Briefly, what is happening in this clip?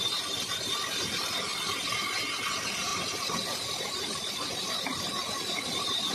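Band saw running and cutting through a wooden board, a steady high-pitched whine of the blade over the noise of the cut.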